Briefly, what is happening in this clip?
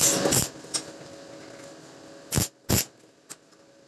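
Stick welding on steel.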